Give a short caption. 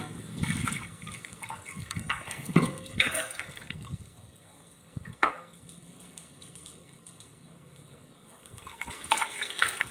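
Cooked dal being churned in a metal pot: wet sloshing and squelching with sharp knocks against the pot.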